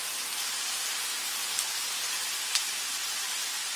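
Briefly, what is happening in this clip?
Beef sirloin, asparagus and mushrooms sizzling steadily on a hot tabletop grill pan.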